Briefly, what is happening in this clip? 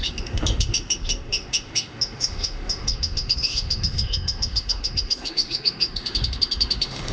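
Yellow-collared lovebird singing a long, very fast chattering trill (its ngekek), rattling on almost without a break.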